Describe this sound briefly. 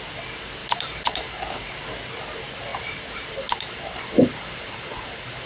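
Computer mouse clicking in a quiet room.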